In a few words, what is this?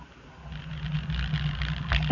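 bicycle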